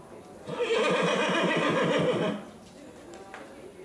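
An Oldenburg horse whinnying once: a loud call of about two seconds, starting a little under a second in.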